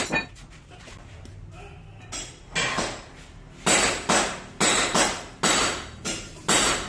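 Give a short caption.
Hammer striking metal.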